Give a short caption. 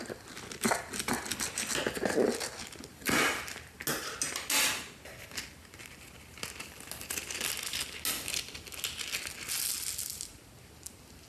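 Soft modelling clay pulled and torn into small pieces by hand, with crinkly handling noise that comes and goes in short spells.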